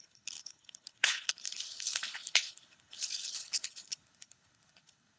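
Dry cut bamboo and dead leaves crackling and snapping: irregular sharp pops, the loudest about a second in, over a dry rustling hiss.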